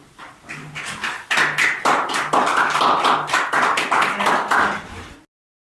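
A small audience clapping, starting about one and a half seconds in and cut off abruptly near the end.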